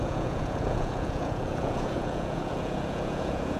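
Honda Biz's small single-cylinder four-stroke engine running steadily while the bike rides along, mostly covered by a steady rush of wind over the camera microphone.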